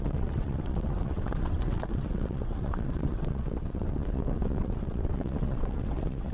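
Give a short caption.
A vehicle driving on a rough dirt track, recorded at an open side window: a steady rumble of wind buffeting the microphone and road noise, with scattered sharp clicks and knocks from stones and bumps under the wheels.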